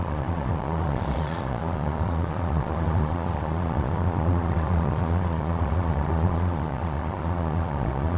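Steady road and tyre noise heard inside the cabin of a Tesla Model 3 Performance, an electric car on 20-inch wheels, cruising at about 55 mph. It is a constant rumble, mostly low in pitch, with no engine note.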